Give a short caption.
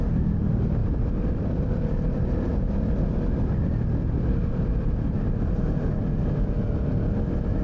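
Kawasaki Z650 parallel-twin engine running in third gear while under way, its pitch rising and falling with the throttle, over wind and road noise.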